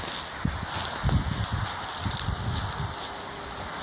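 Footsteps over dry grass and stubble, a series of irregular low thuds with rustling and a couple of sharp clicks, over steady outdoor wind hiss.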